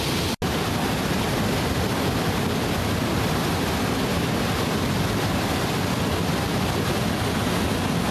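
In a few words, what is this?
stream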